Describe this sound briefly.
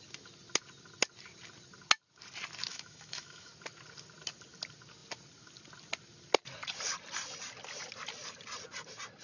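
Cleaver chopping raw chicken on a chopping block.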